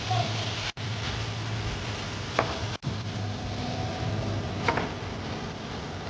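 Chicken pieces with onion and green capsicum sizzling in a non-stick frying pan as a spatula stirs them, a steady hiss with two light knocks of the spatula on the pan. The sound drops out briefly twice.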